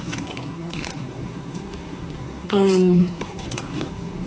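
Soft chewing and small clicks of food being handled, with one short hummed "mm" from the eater about three seconds in, slightly falling in pitch.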